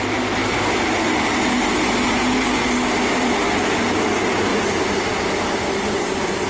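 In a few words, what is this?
train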